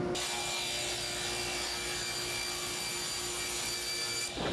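Table saw blade cutting through an MDF panel: a steady, loud hiss of the cut over the saw's running hum, stopping abruptly near the end.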